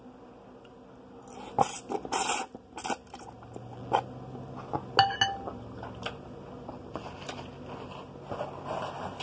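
Slurping a forkful of hot ramen noodles, in short bursts about one and a half seconds in. A fork clinks against the glass bowl with a brief ring, followed by soft chewing.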